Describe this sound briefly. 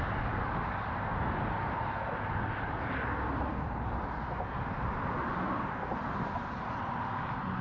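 Steady road traffic noise: cars passing continuously, with a constant low rumble.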